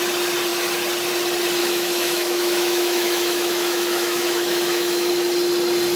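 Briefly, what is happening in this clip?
Kärcher Puzzi 10/1 spray extractor's suction motor running steadily: a constant whine over a rushing hiss of air drawn through the upholstery nozzle as it passes over a carpeted floor mat.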